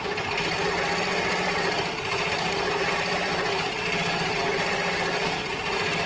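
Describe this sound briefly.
Turning tool cutting the inside of an oak burl bowl spinning on a wood lathe: a rough, uneven rasping cut over the lathe's steady motor hum. The cut comes and goes in stretches, with brief dips where the tool eases off.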